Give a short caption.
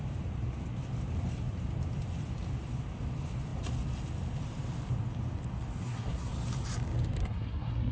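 Steady low rumble of a Shinkansen bullet train running at speed, heard from inside the passenger cabin, with a few faint clicks.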